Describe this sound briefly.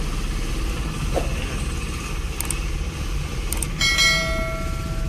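Steady low rumble of a van's engine and road noise, heard from inside the cabin while driving.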